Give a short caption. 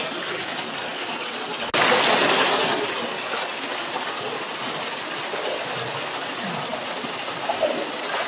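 A jet of water pours steadily into a pool, making a constant rushing noise.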